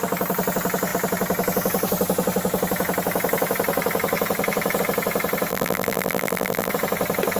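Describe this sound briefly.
Piston air compressor running steadily with a fast, knocking pulse, supplying air to a paint spray gun.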